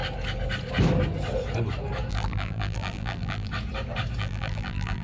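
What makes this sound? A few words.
dog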